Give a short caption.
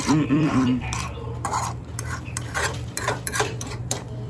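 Metal fork scraping and clicking against a nonstick frying pan as eggs and spinach are scrambled, with eggs frying underneath.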